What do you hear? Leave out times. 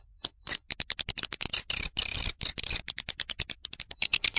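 Recorded swiftlet calls.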